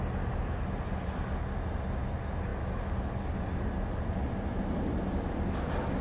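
Diesel locomotive's engine idling with a steady low rumble.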